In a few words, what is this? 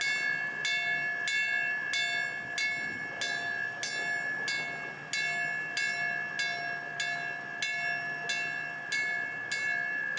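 bell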